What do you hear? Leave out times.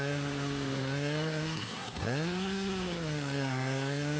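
Top-handle chainsaw cutting into a tree trunk.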